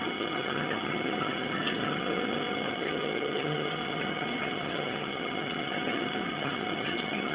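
Steady electrical hum and hiss of room noise, with a few faint clicks; the level dips briefly near the end.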